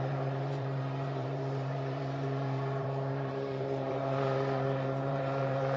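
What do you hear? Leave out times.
Cessna 185 amphibian's six-cylinder piston engine and propeller at full power on a water take-off run.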